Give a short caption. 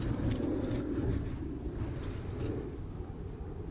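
Low, shifting rumble of wind and fabric rubbing over a body-worn camera's microphone, with a few faint handling knocks.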